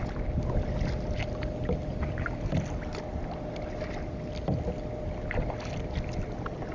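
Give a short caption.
Kayak paddling: the paddle blades dip and splash in the water and the hull knocks now and then, over a low wind rumble on the microphone.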